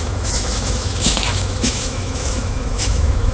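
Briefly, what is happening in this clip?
A disturbed honeybee swarm buzzing steadily all around, the bees agitated after being knocked from their branch.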